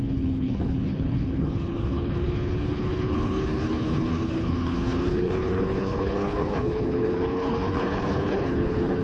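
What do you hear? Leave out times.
Aprilia RSV4 1100 Factory's V4 engine at full track pace.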